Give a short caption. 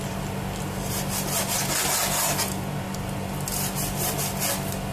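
Cleaver slicing raw meat on a wooden cutting board.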